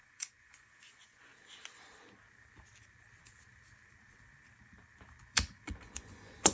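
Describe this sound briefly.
Sharp metallic clicks and clacks of a Springfield Armory 1911 DS Prodigy pistol being stripped by hand, as parts shift, snap and are set down on a bench mat, a dozen or so separate clicks spread out with pauses between them.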